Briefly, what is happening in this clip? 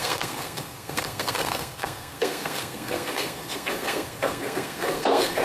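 Handling noise of a phone being moved and set in place: rustling, scraping and a few small knocks.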